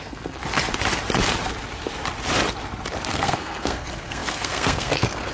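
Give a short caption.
Olive rake combing through olive branches: leaves rustling, with irregular sharp clicks and clatter as twigs are struck and olives are knocked down onto the net.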